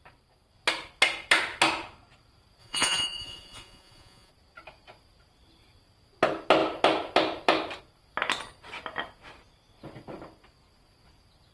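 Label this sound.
metal tapping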